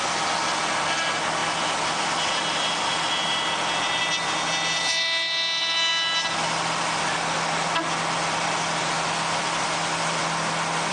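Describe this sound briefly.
Spindle of a 5-axis CNC router running with a steady whine while its bit cuts wood, the cutting noise loud and continuous.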